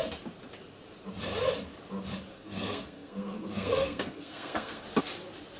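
Plastic oil bottle handled and rubbed against hands and the tabletop: a few short scraping scuffs about a second and a half apart, then a sharp click about five seconds in.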